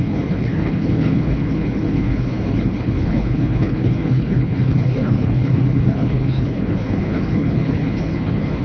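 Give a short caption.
Cabin noise of a Boeing 737-800 rolling out on the runway after touchdown: a loud rumble of its CFM56 engines and the rolling aircraft.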